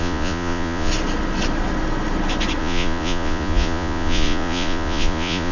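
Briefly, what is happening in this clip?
Felt-tip marker writing on paper: a quick, irregular run of short strokes, over a steady low hum.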